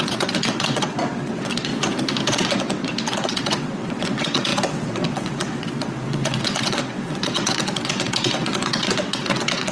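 Typing on a keyboard: runs of quick key clicks with short pauses between words, as a sentence is typed out.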